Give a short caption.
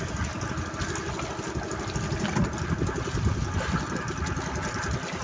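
Small boat engine running steadily at idle, a low rapid pulsing rumble.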